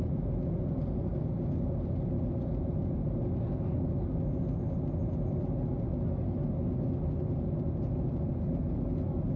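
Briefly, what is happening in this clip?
Steady cabin noise of a Boeing 737-800 in flight, heard from a window seat: a continuous low roar of its CFM56 jet engines and the air rushing past the fuselage, with a steady low hum underneath.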